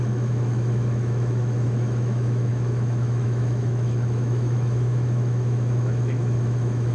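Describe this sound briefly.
Fokker 50's two Pratt & Whitney PW127 turboprops and their six-bladed propellers droning steadily on final approach, heard from inside the cockpit. There is a strong low propeller hum under a faint high whine.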